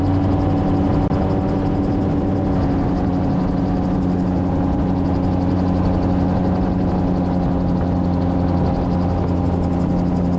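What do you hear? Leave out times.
Open-cockpit gyrocopter in flight: its engine and pusher propeller drone steadily over rushing air.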